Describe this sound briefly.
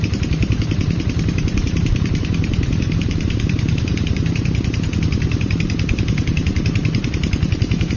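An engine running steadily, a low even hum that holds the same speed throughout.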